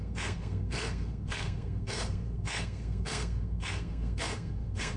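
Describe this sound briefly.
A man doing a pranayama breathing exercise.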